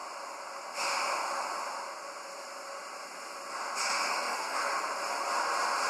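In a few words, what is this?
breathing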